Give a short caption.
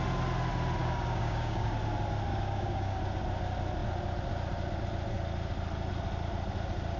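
Onan 4000 Emerald Plus RV generator's air-cooled engine, just started.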